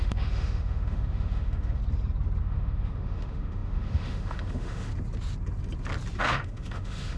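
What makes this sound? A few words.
boat engine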